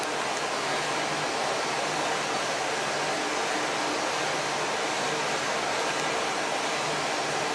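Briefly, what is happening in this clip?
Steady hiss and hum of a building's ventilation or air-conditioning system, with a faint low droning hum under it.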